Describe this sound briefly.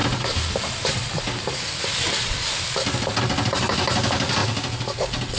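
A thick paste of spiced onions and tomato purée sizzling in a karahi pan as a wooden spoon stirs and scrapes it round the pan.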